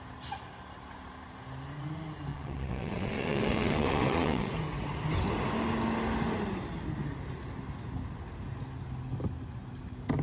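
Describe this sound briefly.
Freightliner McNeilus rear-loader garbage truck's diesel engine revving up as it pulls forward.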